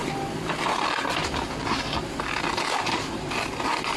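A sheet of paper rustling and crinkling as gloved hands handle and bend it, with many small irregular ticks and scrapes.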